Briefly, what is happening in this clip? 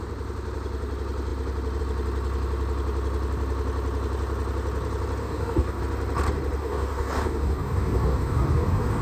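John Deere farm tractor's engine running at idle, a steady low drone.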